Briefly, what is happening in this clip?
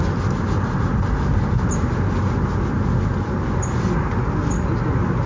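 Steady outdoor background noise on a winter canal bank.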